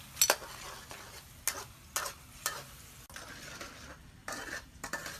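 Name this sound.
stirring utensil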